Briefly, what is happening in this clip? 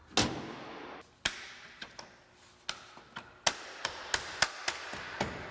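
A single loud thump as the hood is pushed shut.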